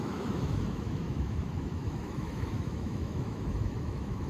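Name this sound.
ocean surf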